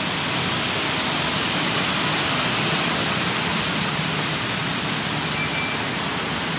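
Steady outdoor background noise: a constant rushing hiss and low rumble with no distinct events.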